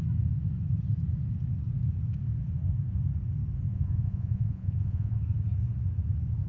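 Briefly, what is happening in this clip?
Deep, steady rumble of a rocket's engines during launch, heard from far off.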